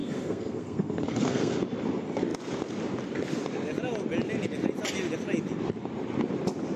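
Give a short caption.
Many firecrackers going off at once, a continuous crackle of small sharp bangs over a steady din.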